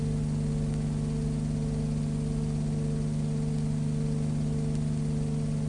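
Steady low hum under a constant hiss, with a higher tone in the hum that swells and fades about once a second; nothing from the filmed scene is heard.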